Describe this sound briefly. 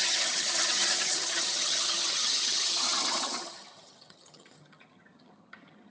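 Commercial toilet on a flushometer valve flushing.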